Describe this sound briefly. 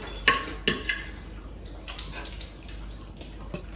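Forks and knives clinking and scraping on ceramic dinner plates during a meal.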